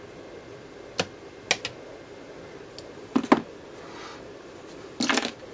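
Light clicks and a couple of short clatters from small metal hand tools, tweezers and side cutters, working on old wiring and being handled on the bench; the loudest clatter comes near the end.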